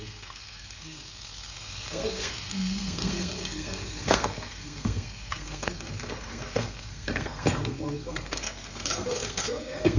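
A spoon spreading tomato sauce over pizza dough on a hot stovetop griddle: soft scraping with scattered clicks and taps of the spoon on the dough and against the sauce bowl, over a faint steady sizzle.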